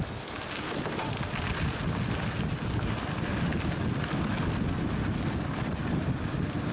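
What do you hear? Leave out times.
Wind buffeting the microphone of a camera riding along on a mountain bike, with tyres crunching over a gravel road and a few sharp knocks and rattles as the bike goes over bumps.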